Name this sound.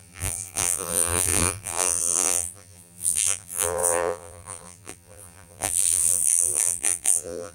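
cat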